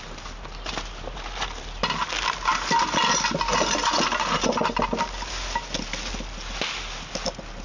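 Plastic bag crinkling as it is handled, loudest from about one and a half to four and a half seconds in, followed by a few sharp clicks.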